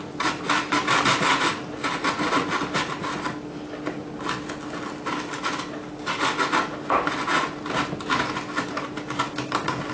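Hand-tool scraping and rubbing strokes deburring drilled holes in a rifle stock's plastic shell, in uneven runs, with one sharp click a little past the middle.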